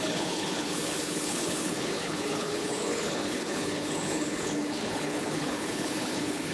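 Steady, loud running noise of a PVC foam board production line's machinery, with two short, high, falling squeaks about two and a half and four seconds in.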